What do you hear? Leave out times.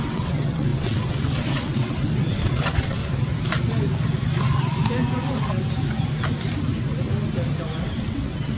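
Indistinct background voices over steady outdoor ambience, with a few sharp clicks and crackles.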